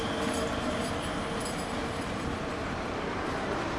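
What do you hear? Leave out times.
Articulated low-floor tram rolling over curved track, its steel wheels squealing against the rails.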